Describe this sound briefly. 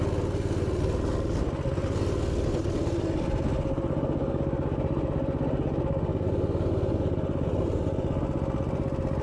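Minibike's small engine running steadily under throttle while it is ridden, heard close up from the seat.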